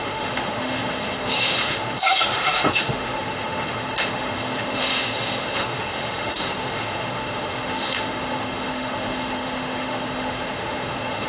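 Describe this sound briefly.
A frying pan of dried-herring nishime simmering on a gas stove over a steady low hum.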